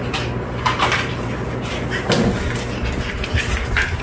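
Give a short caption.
Dogs scuffling in play on a slick wooden floor: scattered light taps and scrapes of claws and paws.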